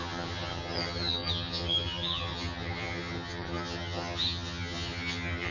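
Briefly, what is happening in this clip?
Small birds chirping: short whistled calls that rise and fall, scattered through, over a low steady rumble.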